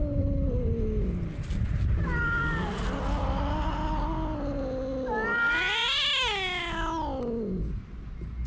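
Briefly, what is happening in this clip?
Stray cats caterwauling at each other in a fight standoff: long drawn-out yowls that rise and fall in pitch.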